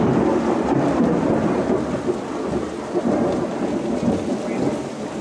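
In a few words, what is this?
thunder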